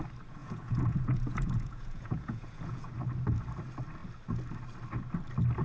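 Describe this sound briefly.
Kayak paddling through shallow water from the beach: water sloshing against the hull and wind on the microphone, with scattered knocks.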